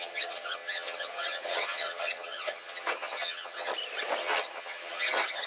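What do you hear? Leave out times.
Fast-forwarded sound of people assembling a metal swing frame: high, chipmunk-pitched voices and a quick run of clinks and knocks from the metal parts.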